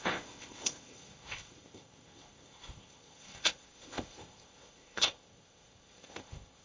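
About half a dozen irregularly spaced clicks and light knocks of a chainsaw chain and the electric chain sharpener's vise and plastic housing being handled, the sharpest about five seconds in. The sharpener's motor is not running.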